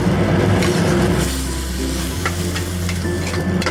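Stir-fry of tofu, snow peas and oyster mushrooms sizzling in a wok in freshly added chicken stock and sauces, stirred with a metal spatula that clicks and scrapes against the pan a few times.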